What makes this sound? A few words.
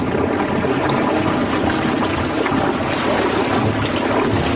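electric boat motor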